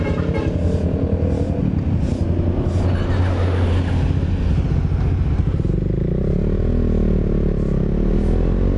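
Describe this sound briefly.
Motorcycle engine running.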